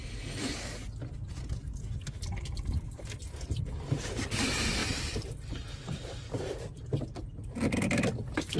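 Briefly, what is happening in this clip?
Hands working among coolant hoses and parts in a van's engine bay: scattered scrapes, clicks and knocks as a pipe is clamped off, over a steady low rumble.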